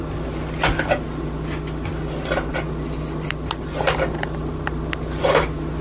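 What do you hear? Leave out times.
Kitchen knife cutting strips through raw bread dough on a parchment-lined metal baking sheet.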